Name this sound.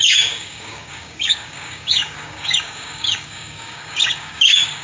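budgerigar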